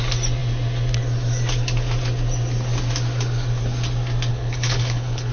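Wire shopping cart rattling, with irregular clicks and light knocks from the basket and its load, over a steady low hum.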